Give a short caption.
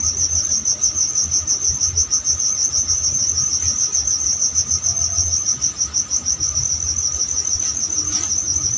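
Cricket trilling steadily, a fast-pulsing high tone, with a faint low hum beneath.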